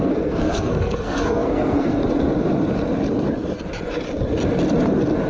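Wheels rolling over an asphalt pump track, a steady rumble, with wind buffeting the microphone of a moving action camera.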